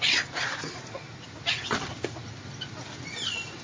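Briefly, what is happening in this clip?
Domestic chickens clucking and calling, with scattered taps and scuffs.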